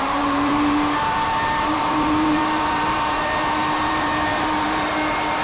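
A 1400-watt handheld plunge router running at full speed with an edge-moulding bit, cutting a profile along the edge of a hardwood board. It gives a steady high whine.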